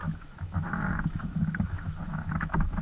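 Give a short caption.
Water slapping and sloshing against a kayak hull, with irregular knocks and rustles from handling a spinning rod and reel while a hooked fish is reeled in.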